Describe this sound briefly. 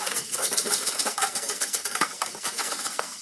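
Wet concrete being poked and pushed down into narrow plywood formwork by hand to compact it, making a rapid, irregular tapping and clicking.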